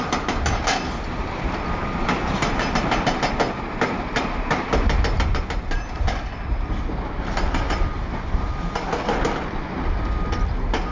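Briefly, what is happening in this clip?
Hydraulic breaker on a Volvo EC380D excavator hammering quarry rock in rapid blows, in runs with short pauses between them.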